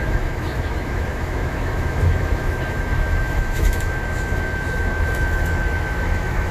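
Upper-deck cabin noise of an Alexander Dennis Enviro400 MMC diesel double-decker bus travelling at speed: a steady low rumble of engine and road, with a thin steady high whine over it.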